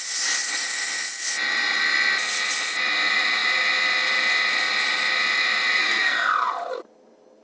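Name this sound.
wood lathe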